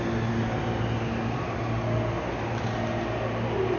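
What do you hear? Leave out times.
Meitetsu 2200 series electric train rolling slowly alongside the platform and coming to a stop, its running noise fading gradually as it slows.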